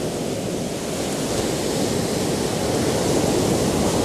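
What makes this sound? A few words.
ocean waves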